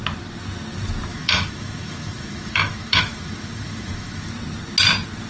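Long thin wooden rolling pin (oklava) clicking against a granite countertop while yufka dough is rolled out. There are five sharp knocks, the loudest near the end, over a faint low hum.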